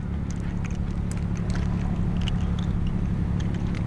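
A steady low engine drone that grows slightly louder, with scattered light clicks and ticks over it.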